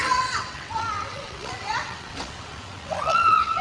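Small children's high voices calling out and squealing as they play on a trampoline, with a longer high call a little after three seconds, over a steady low hum.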